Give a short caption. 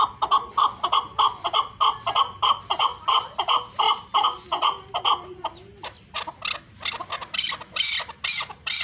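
Chukar partridge calling.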